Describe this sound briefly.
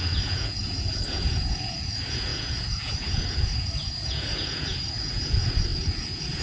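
Outdoor ambience over open water: a low wind rumble on the microphone under a steady high-pitched whine.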